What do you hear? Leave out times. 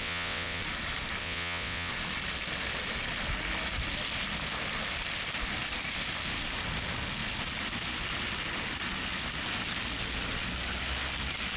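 Steady hiss of outdoor background noise.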